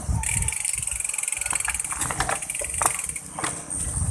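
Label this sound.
bicycle freehub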